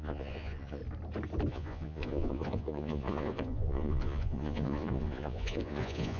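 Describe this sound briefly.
A small fishing boat rocking in passing wakes, water slapping against the hull, with irregular knocks and clunks as the camera is knocked over and handled.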